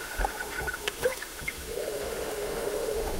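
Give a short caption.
Muffled underwater sound heard through a camera's underwater housing.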